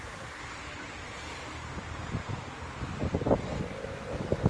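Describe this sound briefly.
Wind buffeting the phone's microphone, a low gusty rumble with scattered knocks.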